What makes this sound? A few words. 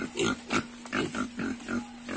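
pig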